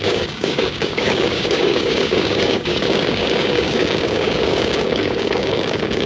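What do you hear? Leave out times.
Model geyser erupting: water spurting from the central tube and spattering over the inside of a clear plastic bowl, making a dense crackling patter like rain.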